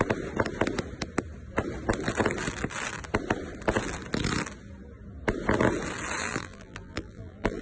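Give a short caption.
A 100-shot firework cake firing in quick succession.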